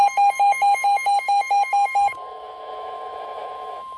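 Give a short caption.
Midland weather alert radio sounding the steady NOAA Weather Radio warning alarm tone for a severe thunderstorm warning.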